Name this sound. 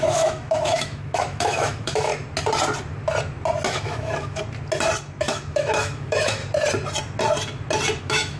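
spoon and pot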